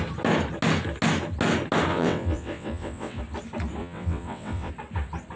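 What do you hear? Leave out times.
Hammer driving nails into a plywood sheet on a wooden bed frame.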